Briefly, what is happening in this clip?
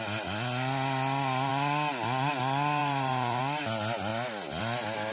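Stihl MS 382 two-stroke chainsaw cutting a mahogany trunk at full throttle, its engine pitch dipping and recovering again and again as the chain loads up in the cut.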